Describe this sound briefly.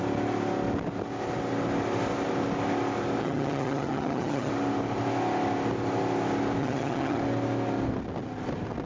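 Raider 26 powerboat's 460 cubic-inch Ford big-block V8 running hard at speed, heard from on board, with wind buffeting the microphone.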